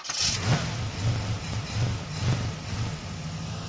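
Car engine catching about a third of a second in and idling with a lumpy, uneven pulse, settling steadier in the second half.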